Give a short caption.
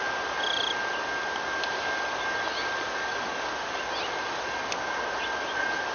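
Approaching Amtrak Piedmont passenger train led by an EMD F59 diesel locomotive.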